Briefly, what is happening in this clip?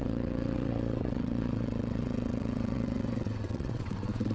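ATV engine running as it is ridden.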